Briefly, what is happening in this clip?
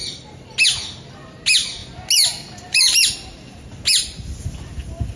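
Rose-ringed parakeet calling.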